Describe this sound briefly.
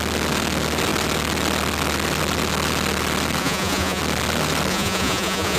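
Piper PA-19 Super Cub's piston engine and propeller running steadily at takeoff power, heard from inside the cockpit, with a constant rush of wind through the takeoff roll and climb-out.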